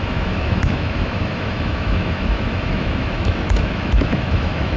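Computer keyboard typing: a run of irregular key clicks in the second half, with a single click about half a second in, over a steady hiss.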